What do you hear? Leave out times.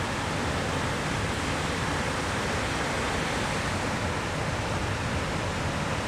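Ocean surf breaking and washing ashore.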